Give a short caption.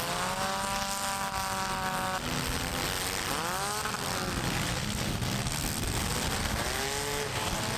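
Several compact-car engines of a mini-car demolition derby heat revving hard over and over, their pitch climbing and falling again and again.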